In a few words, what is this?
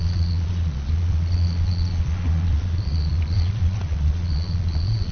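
chirping animal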